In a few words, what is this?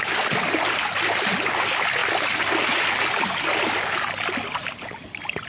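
water splashing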